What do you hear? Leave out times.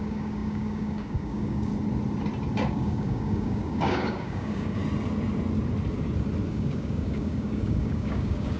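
Heavy diesel machinery running steadily with a constant low hum, broken by several sharp knocks.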